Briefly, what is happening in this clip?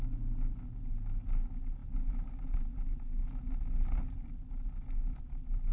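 Car driving on an unsealed dirt road, heard from inside the cabin. Low road rumble runs throughout, with scattered clicks and rattles.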